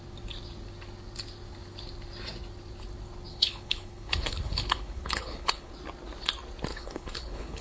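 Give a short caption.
Close-up mouth sounds of biting and chewing a soft flaky custard pastry with a mochi layer.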